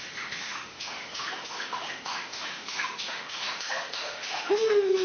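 Water splashing in an inflatable baby bath tub, hands and kicking feet slapping the water about four times a second. Near the end a long drawn-out voice comes in, sinking slowly in pitch.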